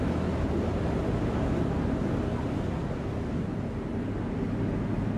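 Steady wind buffeting the microphone and choppy river water, over a low, steady engine hum.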